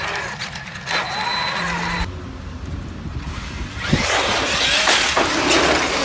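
Traxxas X-Maxx 8S brushless electric RC monster truck driving on a dirt track: motor and gear whine rising and falling with the throttle, with two sharp knocks about four and five seconds in.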